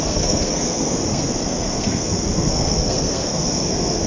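Wind buffeting the microphone as a steady low rumble, with a constant high hiss above it.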